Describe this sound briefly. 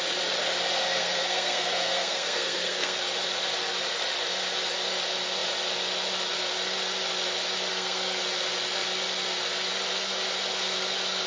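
Baby Bullet blender running steadily, locked on, puréeing steamed pears with a little water. It makes an even motor hum.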